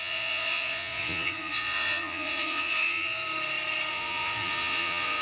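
Excavator's diesel engine running under load with a steady hydraulic whine as the arm swings and the bucket digs into the dirt, with a few small knocks.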